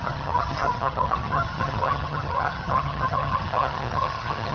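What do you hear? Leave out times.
A flock of geese honking.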